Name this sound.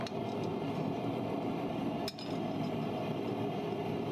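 hammer and anvil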